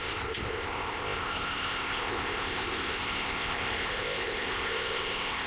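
Steady hiss of sugar water in a steel pot being heated back toward the boil, slowly growing louder, with two light clicks of the stirring spoon against the pot under half a second in.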